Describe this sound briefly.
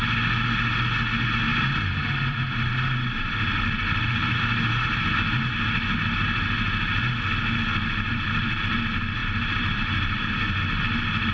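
WISSOTA modified dirt-track race car's V8 engine running steadily at low revs while the car rolls slowly.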